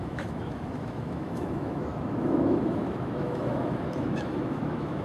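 Outdoor city ambience: a steady low rumble of background noise that swells briefly about two and a half seconds in, with a few faint clicks.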